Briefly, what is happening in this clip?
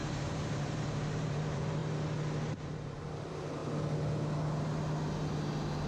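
A tractor-driven wood chipper at work: the Case IH Magnum 340's diesel engine runs under load, powering the PTO-driven chipper as it shreds branches into wood chips. The sound is a steady loud drone over a dense grinding rush.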